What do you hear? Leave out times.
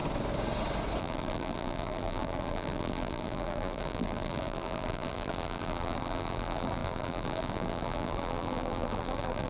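A 9 hp kart engine running steadily under load, its note rising and falling as the kart speeds up and slows through the corners.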